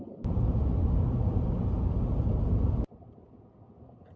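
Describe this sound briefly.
Road and wind noise inside a moving vehicle's cabin.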